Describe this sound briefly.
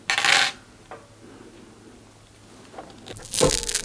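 Clear sticky tape being peeled off a phone's speaker grille.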